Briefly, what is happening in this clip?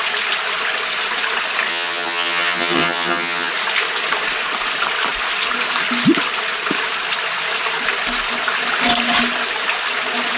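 Small forest stream running steadily, with a handful of short, sharp sounds scattered through the flow.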